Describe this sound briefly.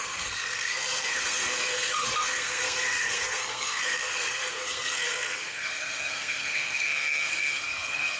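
Handheld electric angle grinder running its disc across the face of a flat steel bar.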